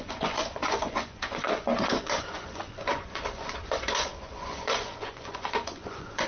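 Irregular clicks and knocks of plastic vacuum cleaner parts being handled and pushed into place, as the cord reel and casing of an Electrolux Slimline 185 are refitted. Two sharper knocks come about four seconds in.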